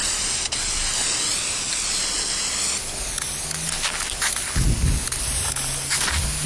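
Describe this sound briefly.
Aerosol spray can of Dupli-Color vinyl and fabric paint hissing as matte black is sprayed onto fabric carpet.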